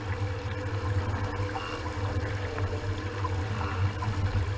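Water rushing and splashing along the hull of a VX One sportboat under sail, over a steady low rumble.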